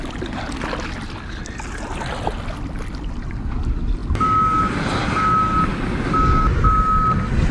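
Low rumbling noise, then from about four seconds in a vehicle's reversing alarm beeping roughly once a second at one steady high pitch, typical of construction machinery or a truck backing up.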